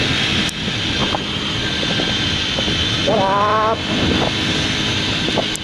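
Wind rushing over the microphone with a motorcycle engine running underneath while riding along at road speed.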